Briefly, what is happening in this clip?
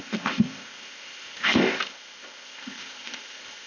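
Hammer tacker driving staples through housewrap into the wall.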